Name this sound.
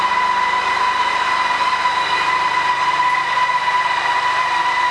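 motorcycle engine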